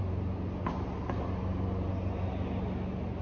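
Steady hum of the badminton hall's air coolers, with two sharp racket hits on a shuttlecock in quick succession about a second in.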